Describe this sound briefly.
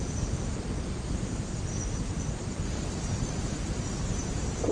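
Insects chirring steadily and high-pitched in the background of an old sermon recording, over a constant hiss.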